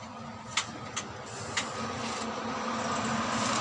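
A vehicle engine running with a steady low hum that grows louder, with a few sharp clicks in the first two seconds.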